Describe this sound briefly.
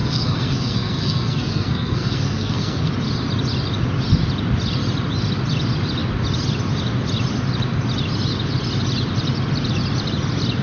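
Outdoor ambience: a steady low background rumble with small birds chirping throughout, and a few faint knocks.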